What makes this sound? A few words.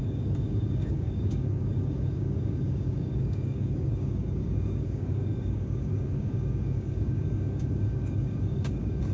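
vehicle engine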